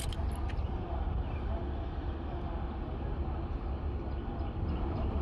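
Wind rumbling on a phone microphone held out over a bridge railing, with a faint steady hum underneath. A few handling clicks come in the first half-second.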